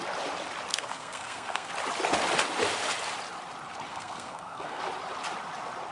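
Water splashing from a swimmer's front-crawl strokes in a pool, with short slaps as the arms hit the surface; loudest about two seconds in.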